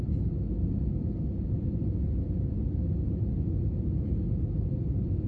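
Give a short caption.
Airbus A320 cabin noise in flight: a steady rumble of jet engines and airflow, with a faint constant hum.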